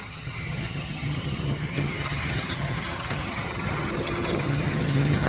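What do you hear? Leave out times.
H0-scale model locomotive running along metal Märklin track: a steady small-motor whir and wheel noise, with a few sharp clicks.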